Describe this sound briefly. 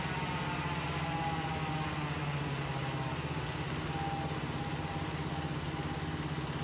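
Yamaha four-stroke single-cylinder dirt bike engine on a chassis dyno.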